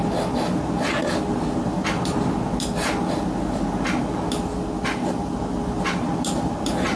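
Sparse, irregular light clicks of computer keys being typed, about one or two a second, over a low steady hum.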